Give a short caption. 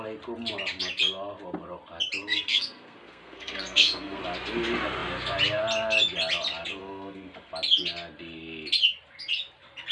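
Small birds chirping.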